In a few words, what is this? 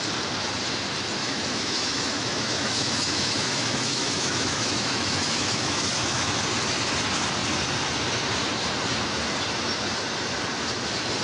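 freight train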